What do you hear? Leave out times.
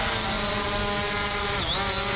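SG-906 brushless quadcopter in flight: its four propellers give a steady buzzing whine made of several pitches at once.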